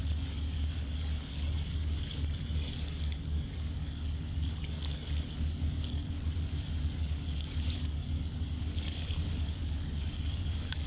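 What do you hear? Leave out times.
Fishing boat's inboard diesel engine running at steady cruising speed, a deep continuous throb, with the hiss of its bow wave and wake over it.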